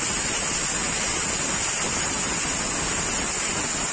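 Resanta IPR-40 inverter plasma cutter cutting through a thick steel leaf spring: a steady hiss of the plasma arc and its compressed-air jet, with a steady high-pitched whine above it.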